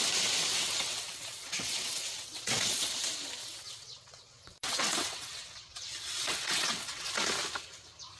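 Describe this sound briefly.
Bamboo leaves and dry leaf litter rustling and crackling as someone pushes through a bamboo thicket, in irregular sharp crackles, each trailing off into a rustle.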